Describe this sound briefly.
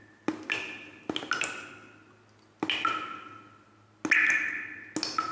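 Single water drops plinking into water at irregular intervals, each with a short ringing pitch.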